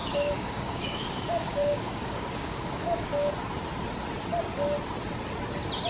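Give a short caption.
Common cuckoo calling its two-note "cuck-oo".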